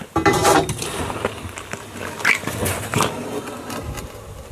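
Galvanized steel fence top-rail pipe being handled on a pipe-bending table: a rattling scrape about half a second in, then sharper metal clinks a couple of seconds later.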